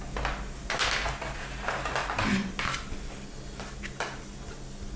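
Cardboard and card board-game components being handled and unpacked: several short rustles and light taps spread across a few seconds.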